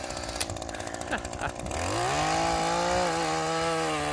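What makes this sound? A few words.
power broom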